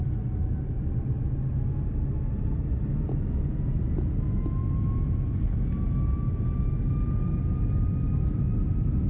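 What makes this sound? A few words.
jet engine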